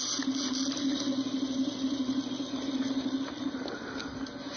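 Evergo Emperor ceiling fan motor running on low with a steady hum, while WD-40 is sprayed at its bearings in short hisses: one right at the start, another about half a second in, and one near the end. The bearings are still noisy from stiffness.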